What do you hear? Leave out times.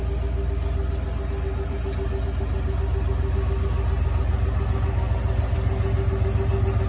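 Porsche 928's V8 idling steadily.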